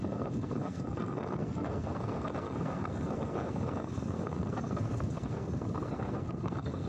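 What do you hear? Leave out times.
Steady engine and road noise of a moving vehicle heard from on board.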